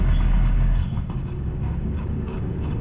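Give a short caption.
Bus in motion heard from inside the cabin.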